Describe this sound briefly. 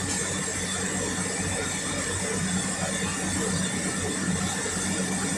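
Steady low hum and whir of room noise.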